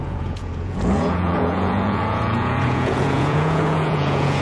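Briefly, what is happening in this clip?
Off-road vehicle engines revving up and down during a strap recovery of a Jeep Wrangler stuck in broken ice and mud.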